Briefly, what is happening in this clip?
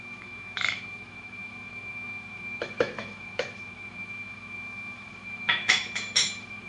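Spoon and kitchen utensils clinking and knocking against bowls and containers while ingredients are handled.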